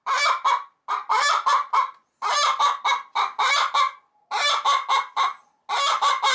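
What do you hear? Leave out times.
Barred hen in a nest box calling loudly over and over.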